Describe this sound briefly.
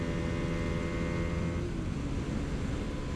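Bajaj Dominar 400's single-cylinder engine accelerating hard at highway speed over heavy wind rush.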